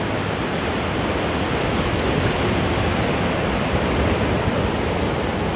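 Steady rushing noise of wind and ocean surf on a beach, even throughout with no distinct events.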